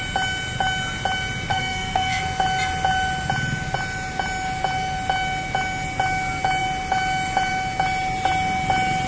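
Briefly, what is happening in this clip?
Level-crossing warning bell ringing steadily.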